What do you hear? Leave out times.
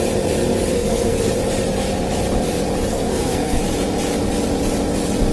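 Air spray gun hissing in repeated short strokes, spraying Caldera orange-peel texture paint onto a wooden speaker cabinet, over the steady hum of a running air compressor.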